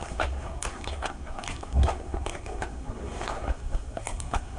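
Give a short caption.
Close-up chewing and biting of a chicken burger: a steady run of wet mouth clicks and soft crunches of bread and fried patty.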